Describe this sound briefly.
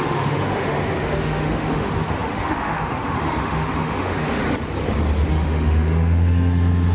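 Melbourne E-class low-floor electric trams running along the track toward and past, with a steady low motor hum and wheel-on-rail noise.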